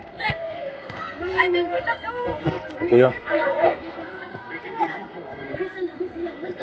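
Several voices talking and calling out over one another: chatter of players and onlookers, with no other sound standing out.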